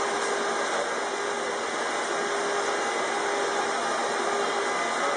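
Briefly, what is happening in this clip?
Steady rushing noise with a faint low hum underneath, from the turtle tank's water circulation: water jetting into the tank through its PVC inflow pipe.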